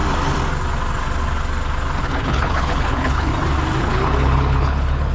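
Tractor diesel engine running, heard from inside the cab while driving, its pitch rising a little about three and a half seconds in as it revs up.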